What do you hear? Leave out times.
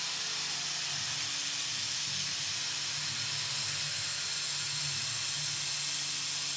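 Tormach 440 CNC mill cutting aluminium with an end mill on a flat finishing pass, under a steady hiss from the coolant nozzle aimed at the cutter. A low hum rises and fades several times as the tool moves around the part.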